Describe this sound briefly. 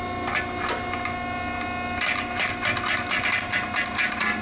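Press work bending a steel MP5 receiver flat over a polyurethane die.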